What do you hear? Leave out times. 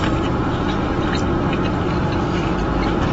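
A man chewing a mouthful of sushi roll, with faint soft clicks, over a low steady hum.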